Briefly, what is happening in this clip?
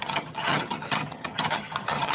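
Flat steel knife blanks clinking and clattering against one another as hands shuffle through a wooden box full of them.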